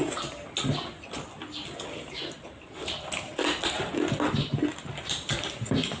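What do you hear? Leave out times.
Eating by hand: wet chewing and lip-smacking, with fingers squishing rice against plates.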